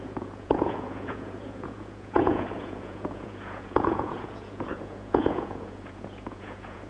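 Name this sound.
tennis ball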